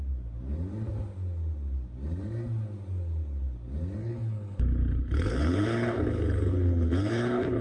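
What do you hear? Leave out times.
A 2019 Audi A4 B9's de-catted Armytrix valved exhaust idling.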